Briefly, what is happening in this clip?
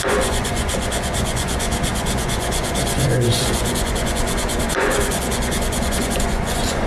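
Steel plane iron rubbed back and forth on sandpaper laid flat on a metal table.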